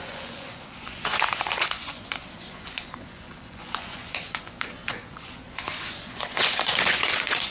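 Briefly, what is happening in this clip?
Anti-static shielding bag around a replacement phone battery crinkling as it is handled.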